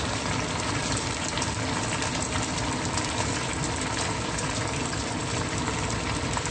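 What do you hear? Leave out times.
Mango pieces sizzling steadily in hot oil and caramelized sugar in a pot, a continuous frying hiss.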